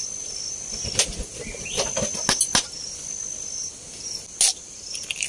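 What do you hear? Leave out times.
Sharp knocks and clinks of kitchen utensils and cookware at irregular intervals, over a steady high-pitched chorus of forest insects.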